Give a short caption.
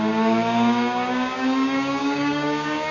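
2014 Suzuki GSX-R 750 inline-four through a cat-delete mid-pipe and M4 slip-on exhaust, run on a dyno.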